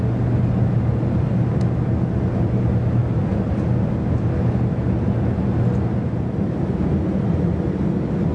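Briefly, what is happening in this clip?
Steady cabin drone of a Boeing 787-9 climbing after takeoff: its GEnx-1B turbofans running at climb power together with the rush of air along the fuselage, heard from a window seat beside the engine.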